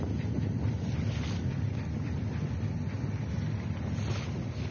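Wind buffeting the microphone over the steady low rumble of a boat engine, with waves slapping and splashing on the water.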